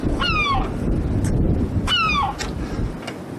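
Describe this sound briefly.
A gull calling again and again, about nine short cries that each fall in pitch, some in quick pairs.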